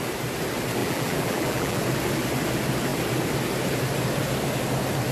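Water running over rocks in a small stream, a steady rushing noise.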